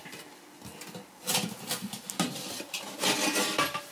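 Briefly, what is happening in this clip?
Glass cover and rubber edge seal being worked off a lamp's aluminium reflector: irregular rubbing and scraping with light clinks and knocks of glass against metal.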